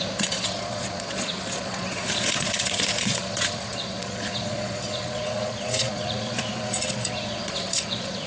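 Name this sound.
knocks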